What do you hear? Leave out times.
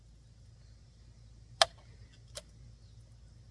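Out-the-front automatic knives slashing and stabbing medium plastic bottles, heard as sharp cracks and snaps at irregular intervals.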